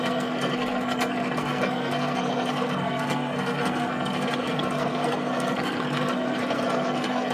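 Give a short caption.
HP 7585B pen plotter drawing a field of dots: the pen taps rapidly up and down on the paper, a fast, even chatter, over a steady hum from the motors driving the pen carriage and rolling the paper back and forth.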